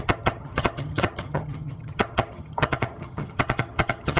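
Paintball markers firing: sharp cracks, several a second in irregular bursts, during a firefight.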